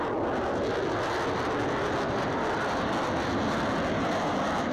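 F-22 Raptor's twin Pratt & Whitney F119 turbofan engines heard as a loud, steady jet rush during a low pass, holding at full strength throughout.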